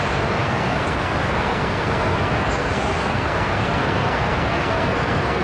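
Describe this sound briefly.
Steady rushing of a distant waterfall, Senpiro Falls.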